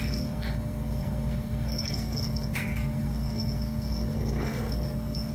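Kittens playing and running on a wooden floor: a few light taps and scrabbles, with repeated faint high-pitched squeaks, over a steady low hum.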